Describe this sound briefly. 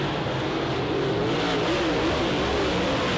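Several dirt late model race cars running hard around a dirt oval, their engine notes rising and falling and overlapping as the cars go through the turns.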